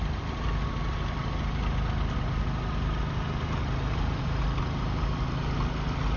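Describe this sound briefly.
Antique tractor engines running.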